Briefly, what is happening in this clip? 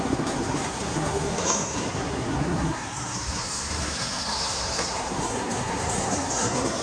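Electric go-kart driving hard on a smooth indoor track, heard from on board: a steady rumble of movement with a faint motor whine rising and falling, and tyres squealing through the corners in short bursts.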